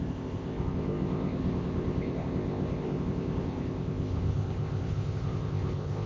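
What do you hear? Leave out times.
Small fishing boat's engine running at idle.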